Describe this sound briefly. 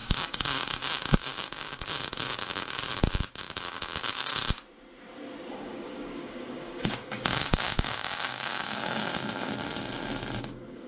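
MIG welding on a steel tractor fuel tank.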